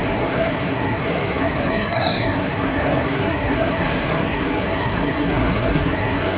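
Powder-coating spray gun and booth running while white powder is sprayed: a steady rushing noise with a steady low hum under it.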